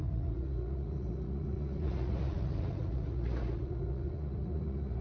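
An ADL Enviro 200 single-deck bus driving along, heard from inside the passenger saloon: a steady low engine rumble with a drivetrain whine that rises a little about half a second in. Two brief hissing swells come through at about one and a half and three seconds in.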